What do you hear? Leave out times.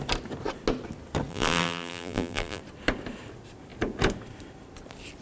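Plastic push clips and trim being pried out with a metal pick or trim tool: scattered sharp clicks and knocks of tool on plastic.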